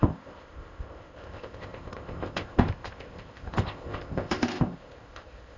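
A handful of sharp knocks and clacks spread over a few seconds, ending in a short rattling clatter near the end, like something being handled or shifting about.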